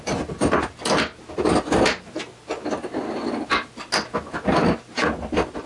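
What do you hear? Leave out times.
Homemade sliding Moxon vise being worked by hand: its 1/2-inch pipe clamps are cranked and the plywood chop shifted. The result is an irregular run of wooden knocks, clicks and rubbing.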